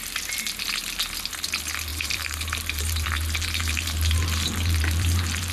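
Very hot sesame oil in an iron kadai sizzling and crackling as asafoetida powder, curry leaves and dried red chillies fry in it, still hot after the stove has been switched off. Under it runs a low rumble that grows louder in the second half.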